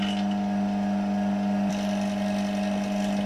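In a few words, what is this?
vacuum pump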